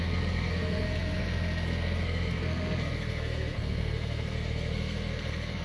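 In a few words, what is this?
car engine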